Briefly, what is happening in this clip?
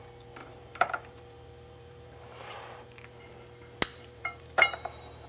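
Small clicks and rattles of plastic wiring connectors and cables being handled and unplugged by hand, a handful of separate clicks spread through.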